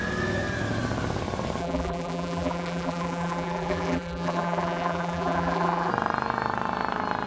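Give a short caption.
Several fire engine sirens sounding at once as the trucks approach.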